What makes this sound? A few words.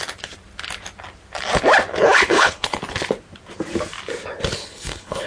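zipper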